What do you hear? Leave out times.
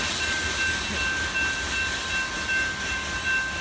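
Grade-crossing warning bell ringing steadily while the crossing lights flash, over the low rumble of a freight train moving away from the crossing.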